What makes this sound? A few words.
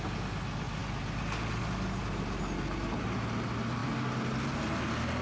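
excavator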